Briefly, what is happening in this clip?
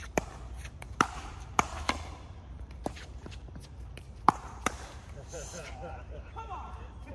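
Pickleball rally.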